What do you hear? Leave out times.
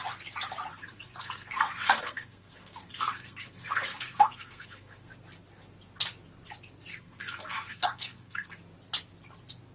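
Hair-washing sounds: water dripping and splashing on wet hair, with irregular wet crackles and clicks.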